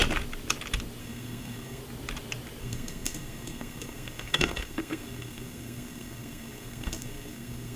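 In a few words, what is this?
computer keyboard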